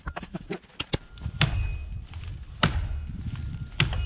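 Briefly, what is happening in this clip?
A Cold Steel pole axe's 1055 carbon steel head chopping into a standing tree trunk.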